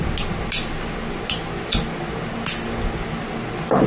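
Sharp metallic clicks from an S.T. Dupont Line D lighter being worked by hand, five of them over about two and a half seconds, then a duller knock near the end.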